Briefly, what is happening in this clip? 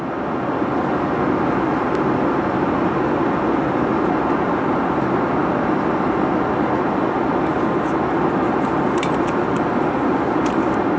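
Steady rushing noise of an airliner cabin in flight.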